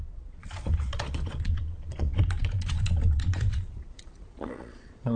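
Typing on a computer keyboard: a quick, irregular run of keystrokes as a short name is typed. A low rumble sits underneath and fades out about three and a half seconds in.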